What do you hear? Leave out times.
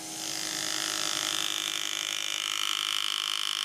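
Pneumatic engraving handpiece buzzing as its graver cuts into a metal coin, a steady high-pitched whir.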